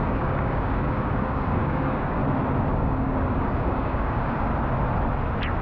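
Seljalandsfoss waterfall's steady roar of falling water, with a brief higher hiss near the end.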